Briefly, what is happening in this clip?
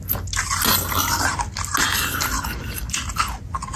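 Soft, powdery ice being bitten and chewed close to the microphone: a steady run of small, fine crunches.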